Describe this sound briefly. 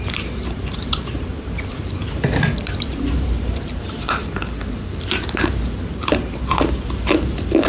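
Slate pencil being bitten and chewed: scattered sharp, dry crunches and clicks at an irregular pace.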